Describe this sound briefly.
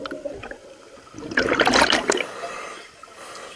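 Scuba breathing heard underwater.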